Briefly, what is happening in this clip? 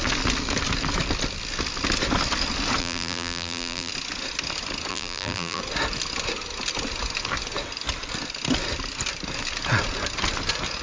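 Mountain bike riding down a steep dirt trail.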